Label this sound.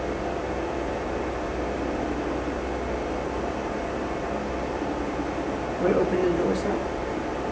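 room tone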